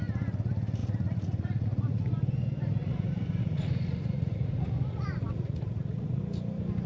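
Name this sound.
engine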